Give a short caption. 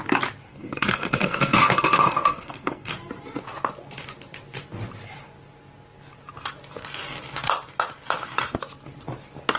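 Hard plastic toy fruit pieces clicking and knocking on a plastic cutting board and plate, with rasping rips of velcro as fruit halves are pulled or cut apart with a plastic knife.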